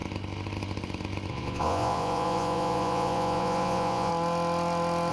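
The Ryobi B16 brush cutter's 26cc two-stroke engine idling, then revved up sharply about one and a half seconds in and held steady at high speed.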